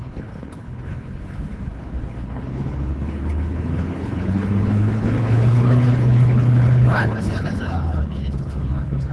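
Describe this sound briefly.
Vehicle engine heard from inside the cabin, pulling harder and getting louder with a slightly rising note.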